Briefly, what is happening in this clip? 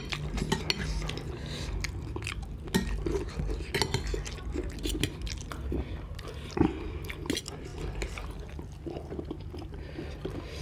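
Forks and spoons clinking and scraping on ceramic plates as two people eat noodles, with irregular clicks all the way through.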